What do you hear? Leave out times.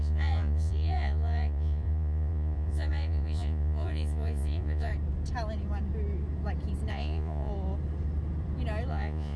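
Steady low road and engine rumble inside a moving car's cabin, under a woman talking.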